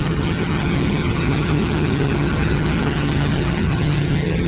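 Diesel engine of an old Toyota wrecker truck running steadily at idle.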